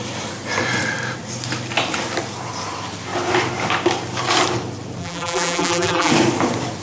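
Rubbing, sliding and knocking of rolled pork belly being pushed by hand through an orange plastic netting tube into elastic meat netting, in short irregular bouts over a low steady hum.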